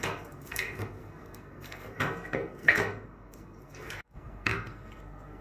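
A wiring harness with plastic connectors and crimp terminals being handled on a wooden tabletop: a few short rustles and clacks of wire and plastic, the loudest about two and a half seconds in.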